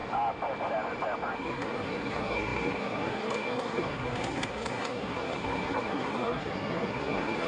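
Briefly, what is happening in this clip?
Jet aircraft engines running steadily.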